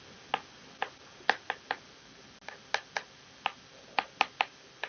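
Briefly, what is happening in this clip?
A stylus tapping and clicking against an iPad's glass screen during handwriting.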